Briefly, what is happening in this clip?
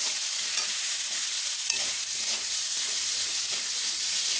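Chopped tomatoes, onion, garlic and chillies sizzling steadily in hot oil in a kadai, stirred with a steel spatula that scrapes and taps the pan now and then. The tomatoes have just been salted to soften them as the masala fries.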